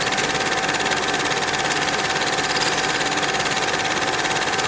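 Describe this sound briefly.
A steady mechanical whirr with a rapid fine clatter and a constant whine.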